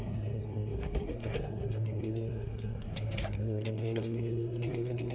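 Subaru rally car's engine running under load, heard from inside the cabin, with gravel crackling against the underbody. The engine note steps up in pitch about three and a half seconds in and keeps rising slowly.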